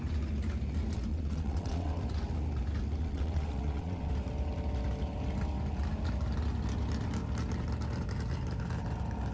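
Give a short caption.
Dodge Ram 2500 pickup and a motorcycle in an eighth-mile drag race.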